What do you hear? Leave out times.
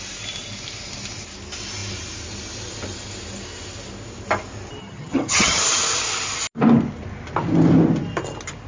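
Curry leaves and dried red chillies sizzling in hot oil in a small pan, with scattered clinks and knocks of a spoon and pan.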